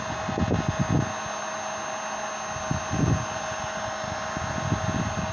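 Hyundai H 2200 Expert heat gun running steadily, a blowing hiss with a steady whine from its fan motor, as it blows hot air onto plastic film. A few brief low bumps come about half a second to a second in and again about three seconds in.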